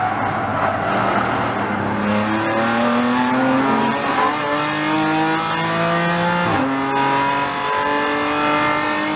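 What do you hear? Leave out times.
BMW M4 GT4's twin-turbo inline-six at full throttle, heard from inside the cockpit: the engine note climbs steadily through the revs.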